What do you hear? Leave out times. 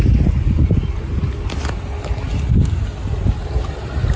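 Wind buffeting a phone's microphone in irregular low gusts.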